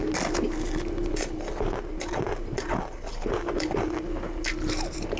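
Close-up chewing and crunching of frosty crushed ice, with irregular sharp crunches and clicks between quieter chewing, over a faint steady hum.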